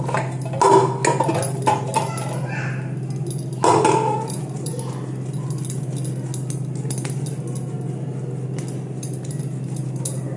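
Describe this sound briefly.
Hands kneading and pressing dough in a stainless-steel bowl.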